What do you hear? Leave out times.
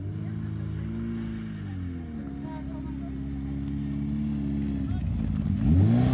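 Rally car engines at full stage pace.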